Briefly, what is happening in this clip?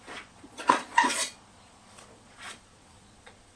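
Metal clanking and clattering as steel casting tools and the crucible are handled and set down: a few sharp clicks.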